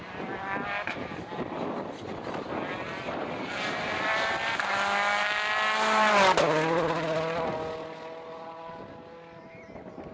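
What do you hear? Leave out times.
Rally car engine at full throttle, revving up and down through gear changes as it passes close.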